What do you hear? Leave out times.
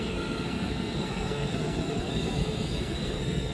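Train running along the track.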